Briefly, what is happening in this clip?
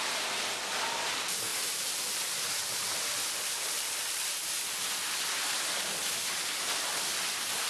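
Jet of water spraying onto a heap of carrots, a steady hiss with a low machine hum under it in the first part.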